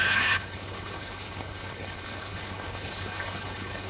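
Electric door buzzer sounding one steady buzz that cuts off about half a second in, signalling a caller at the door. After it, only the low steady hum of the old film soundtrack.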